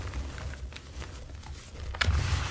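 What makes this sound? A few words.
gym chalk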